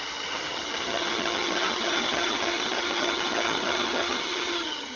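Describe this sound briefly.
Black+Decker electric hand mixer whipping egg whites in a stainless steel bowl toward a meringue.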